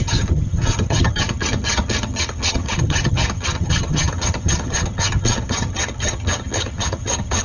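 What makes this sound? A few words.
ratchet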